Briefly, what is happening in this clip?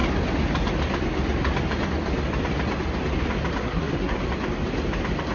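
R188 subway train on the elevated 7 line running along the steel viaduct, its wheels and trucks clattering on the rails.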